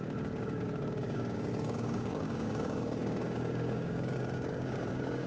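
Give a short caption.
Kawasaki Ninja RR 150's two-stroke single-cylinder engine running under way, heard from the rider's seat, its revs rising and falling as it rides.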